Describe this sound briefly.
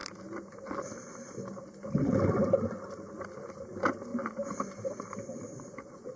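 A scuba diver's exhaled bubbles heard underwater.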